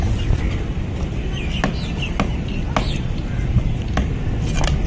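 Large knife chopping stingray flesh on a wooden log block: five sharp chops, the first three about half a second apart, the last two more spaced out.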